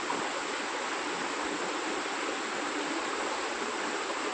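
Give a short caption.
Cascading creek water rushing steadily, an even hiss that does not change.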